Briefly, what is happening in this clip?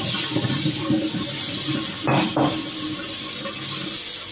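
Glass bowl, stainless steel mesh sieve and steel sink clinking and knocking together as blanched beans are drained.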